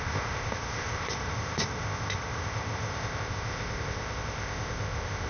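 Three sharp knocks about half a second apart, with a fainter one just before, from a green wooden stake being driven into the ground beside a campfire, over a steady background hiss.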